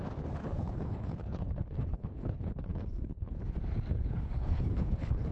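Strong wind buffeting the microphone in loud, uneven gusts.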